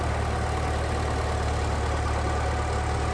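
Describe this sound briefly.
Caterpillar D4C crawler dozer's diesel engine idling steadily.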